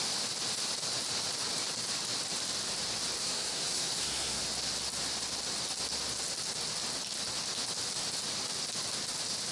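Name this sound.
rain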